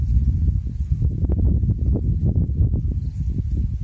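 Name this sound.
wind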